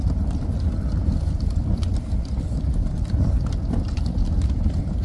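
Cardboard boxes and scrap wood burning in an open fire: a steady low rush of flames with many small, irregular crackles and pops.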